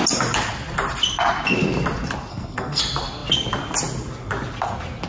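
Table tennis rally: the ball clicking sharply off the rackets and the table, each hit with a short ringing tone, about two hits a second.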